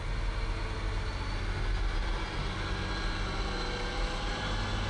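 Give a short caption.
A large farm tractor's diesel engine running steadily under load while pulling a land leveller.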